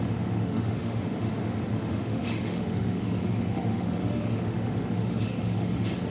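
Steady low hum of shop background machinery, with a few short, light clicks or clinks about two and a half seconds in and again several times near the end.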